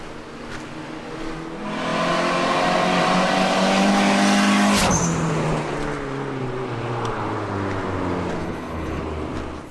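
Turbocharged Proton Wira (4G93T) with an S-flow muffler accelerating hard past, its engine note rising for about three seconds, then a sharp wastegate hiss as it goes by about five seconds in. The note drops and fades away after it passes, the exhaust itself sounding fairly quiet.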